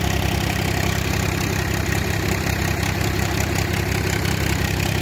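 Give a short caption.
Swaraj 744 FE tractor's three-cylinder diesel engine running steadily while it powers a wheat thresher, the thresher's drum and blower running with it in one continuous machine hum.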